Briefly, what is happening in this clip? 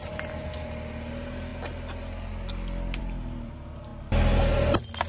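Car tyre rolling over and crushing small plastic toys: hollow plastic cracking and crunching under the tyre, with a steady low rumble underneath.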